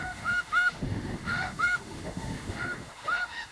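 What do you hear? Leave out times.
Snow geese calling: a dense, continuous chorus of short, overlapping honks from a flock. Gusts of wind rumble on the microphone underneath, swelling and fading.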